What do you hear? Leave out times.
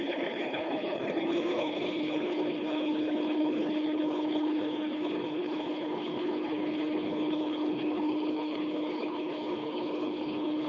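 Onboard sound system of a G-scale model steam locomotive running on a garden railway. It plays engine sounds over a steady background.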